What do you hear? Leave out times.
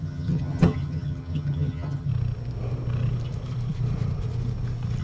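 Cat purring: a steady, low, pulsing rumble.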